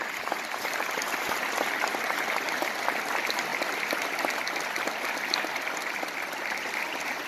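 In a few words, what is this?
applause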